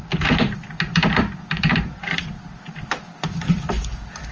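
Scrap metal workpiece being seated in a lathe chuck and the jaws tightened with a chuck key: an irregular run of light metallic clicks and knocks.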